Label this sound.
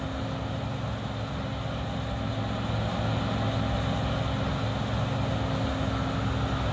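machine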